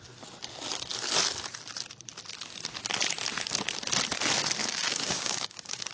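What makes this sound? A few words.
snack wrapper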